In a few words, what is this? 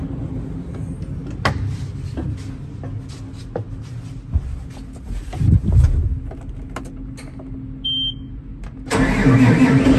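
tractor engine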